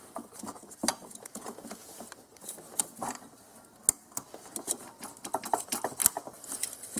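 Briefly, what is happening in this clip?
Irregular metallic clinks, clicks and knocks of hand tools and the throttle body as it is unbolted and worked loose from the intake plenum of a Nissan VQ35DE V6.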